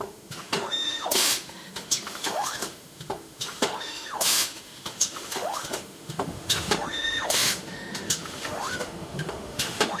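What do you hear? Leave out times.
Sharp MAX IP automatic bagger-printer cycling.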